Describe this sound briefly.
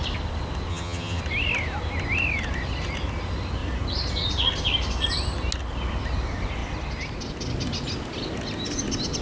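Several small birds singing outdoors, with series of quick high chirps and rapid trills overlapping throughout.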